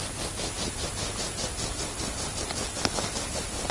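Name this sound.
fishing rod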